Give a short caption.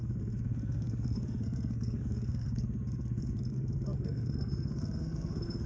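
Snowmobile engines running steadily at idle, heard close from the sled carrying the camera.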